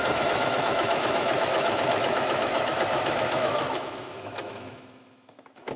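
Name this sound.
machine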